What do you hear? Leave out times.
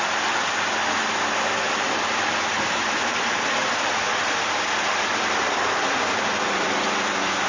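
Steady, even rushing hiss.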